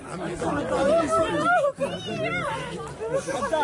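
Several people talking at once close by in overlapping welcoming chatter, with a few higher voices rising and falling in the middle.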